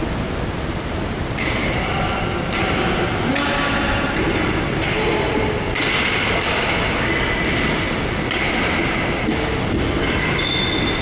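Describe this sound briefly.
Badminton rally.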